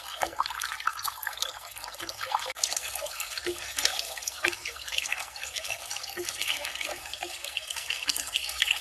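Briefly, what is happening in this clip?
A thin stream of water trickling from a bamboo spout and splashing into a small pond, with a steady patter of drips.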